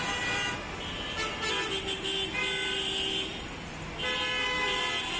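Bus and car horns honking over one another in jammed traffic, several horn tones overlapping almost without a break, over the steady rumble of engines. The honking briefly thins about three and a half seconds in.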